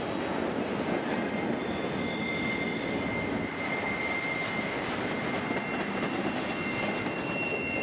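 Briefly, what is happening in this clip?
Freight train of double-stack container cars rolling past, a steady rumble of steel wheels on rail.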